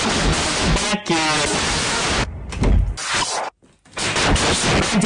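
Extremely loud, heavily distorted and clipped audio of an edited effects remix, chopped with abrupt cuts. A warped voice bends up and down in pitch about a second in, and the sound drops out briefly about three and a half seconds in.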